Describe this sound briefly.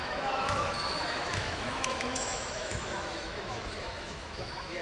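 A basketball bouncing repeatedly on a gym floor during a game, with many short sharp knocks and voices of players and spectators throughout.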